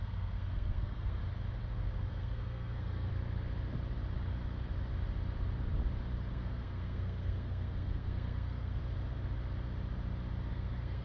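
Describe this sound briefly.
Car engine idling steadily with a low rumble.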